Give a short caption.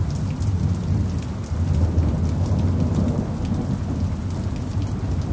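Steady rain falling.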